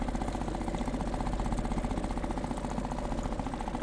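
A small motor on a fishing kayak running steadily at low speed, a fast, even pulsing that does not change.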